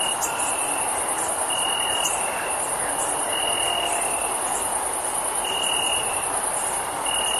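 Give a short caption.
Crickets chirping.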